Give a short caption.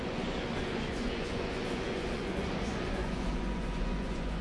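Scania K230UB bus's DC9 9-litre five-cylinder diesel engine and ZF Ecomat automatic transmission under way, heard inside the passenger cabin: a steady drone with road noise.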